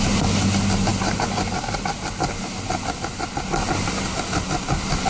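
A pointed tool jabbing repeatedly into a needle-felted wool body, tucking the wool up around the wire legs: quick, faint ticks several times a second, over a low steady hum.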